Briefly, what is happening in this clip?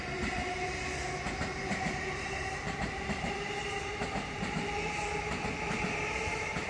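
E235 series electric train accelerating away: its traction motors and inverter give a whine of several tones that climbs steadily in pitch, over a rapid clatter of wheels crossing rail joints.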